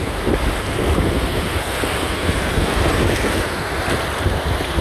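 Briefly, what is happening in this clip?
Shallow surf washing and foaming around a shark held in the shallows, with water splashing. Wind buffets the microphone throughout.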